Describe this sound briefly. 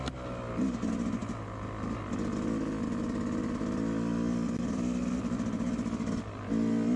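Two-stroke dirt bike engine running under load, its revs rising and falling constantly as the throttle is worked and gears change.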